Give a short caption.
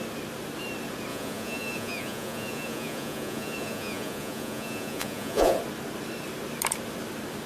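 A few sharp clicks and a knock.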